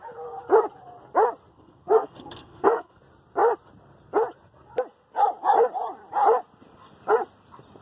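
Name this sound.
dog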